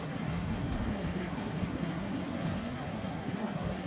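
Steady low rumble with an even hiss above it: a workshop's background noise.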